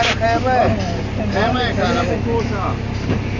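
Men talking, heard over a steady low hum of an idling vehicle.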